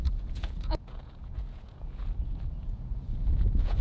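Wind buffeting the microphone, with a few sharp clicks and rustles in the first second from dry desert shrub branches and footsteps on gravelly dirt. Right at the end, a golf club strikes the ball off hard desert dirt.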